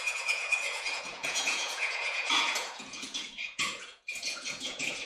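Fork whisking eggs and milk in a glass baking dish: a fast run of metal-on-glass scraping and clinking, broken by a brief pause about two-thirds through.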